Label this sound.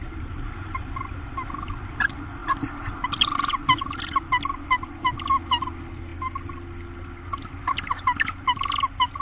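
tawny owl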